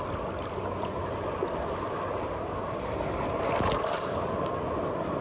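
Sea water washing, a steady rush, with a brief louder burst about three and a half seconds in.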